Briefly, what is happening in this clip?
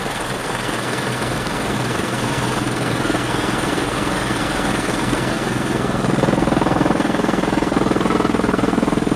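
Helicopter cabin noise in flight.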